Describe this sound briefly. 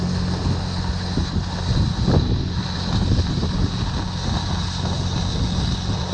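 Oxy-fuel cutting torch hissing steadily as it cuts through steel plate, with a steady low hum underneath.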